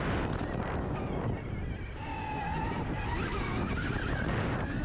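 Wind buffeting the microphone, with the thin whine of electric motocross bike motors rising and falling in pitch over it.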